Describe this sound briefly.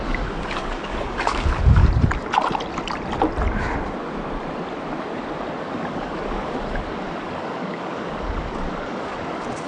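River current flowing steadily over a shallow bed.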